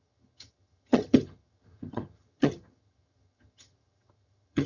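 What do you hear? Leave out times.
Clear acrylic stamp block knocking down on paper at a craft table as a snowflake stamp is inked and pressed onto an envelope.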